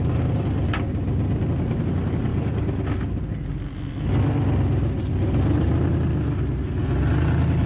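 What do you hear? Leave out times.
Dodge Ram 1500 pickup's engine running as the truck drives slowly, a steady low rumble.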